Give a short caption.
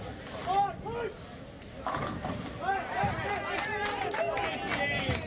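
Several voices calling and squealing over one another in short rising-and-falling cries.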